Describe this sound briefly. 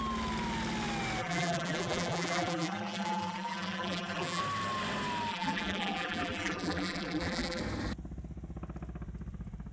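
Emergency-vehicle siren wailing.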